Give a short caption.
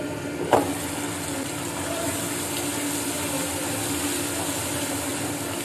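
Onion-tomato masala sizzling faintly in a pan as it is stirred.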